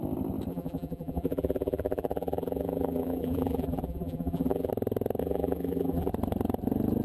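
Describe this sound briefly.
2009 Honda CRF230L's single-cylinder four-stroke engine running steadily as the dual-sport motorcycle rides a rough dirt trail.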